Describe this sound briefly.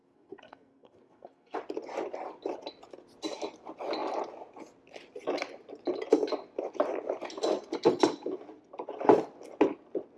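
Irregular metal clinks and knocks as a garage door opener's steel rail is worked onto its power head to line up the mounting pins.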